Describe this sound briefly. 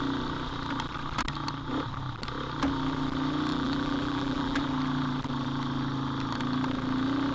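Motorcycle engine running while riding, its pitch rising and falling with the throttle, over a steady rush of wind noise.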